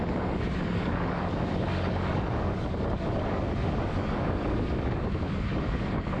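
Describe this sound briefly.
Yamaha XSR125's single-cylinder four-stroke engine under way.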